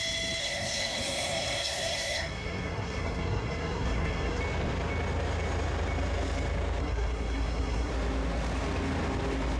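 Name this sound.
freight train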